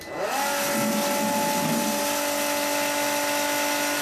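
Milwaukee M18 cordless transfer pump starting up with a rising whine, then running steadily as it self-primes and draws water from one bucket to the other. An uneven lower sound runs under it for the first couple of seconds, and a lower tone joins about two seconds in.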